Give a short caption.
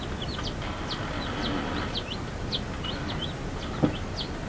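Newly hatched chicks peeping over and over in short, high, falling peeps, faint and muffled because the camera was recording inside its waterproof case.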